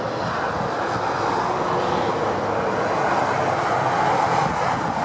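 Steady rush of motorway traffic: tyre and engine noise from passing lorries and cars, swelling slightly about three and a half seconds in as an articulated lorry goes by.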